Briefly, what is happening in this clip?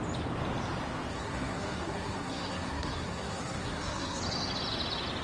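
Outdoor ambience.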